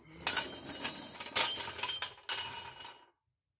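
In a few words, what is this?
clatter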